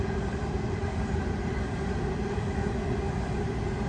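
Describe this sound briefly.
Loaded coal hopper wagons of a freight train rolling past: a steady rumble of steel wheels on rail.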